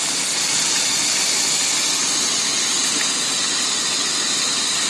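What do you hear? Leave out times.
Pork sizzling in two frying pans on a Primus 2069 gas camp stove: a steady hiss, with a few sharp pops of spitting fat.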